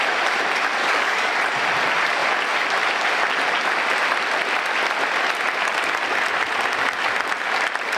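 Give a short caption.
Sustained applause from a large audience filling a hall, a dense, steady clapping that keeps up without a break.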